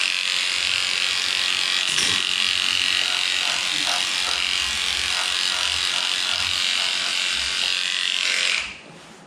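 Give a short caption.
Battery-powered dog clipper running as it shaves through a cocker spaniel's matted coat.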